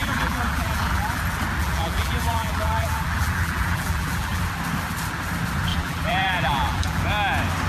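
Horse hoofbeats on grass as horses canter and walk across a field, over a steady low rumble. Short high rising-and-falling calls come about six and seven and a half seconds in.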